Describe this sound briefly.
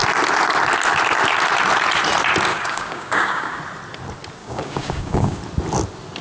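Audience applauding.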